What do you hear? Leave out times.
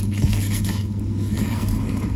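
A steady low hum with faint scattered clicks and rustling as a gloved hand picks up and handles small metal car emblem badges on a cloth.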